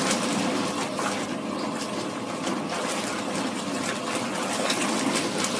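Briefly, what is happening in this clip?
Hoovermatic De-Luxe T5004 twin-tub washing machine running its wash: the Hoover pulsator motor hums steadily while it churns the soapy wash water, with constant sloshing and splashing.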